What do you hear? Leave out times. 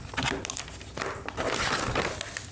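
Takeout packaging being unpacked: a paper bag rustling, foil lids crinkling as they are peeled off aluminium trays, and kraft paper noodle boxes being unfolded. It comes in bursts with short quieter pauses.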